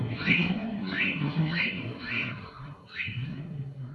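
Five short, high-pitched rising calls from an animal, about one every two-thirds of a second, the last a little later than the rest.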